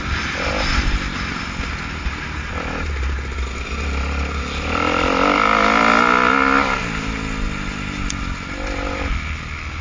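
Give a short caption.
Motocross bike's single-cylinder engine revving up and falling back again and again through gear changes as it is ridden around a dirt track, heard from a helmet-mounted camera with low wind rumble.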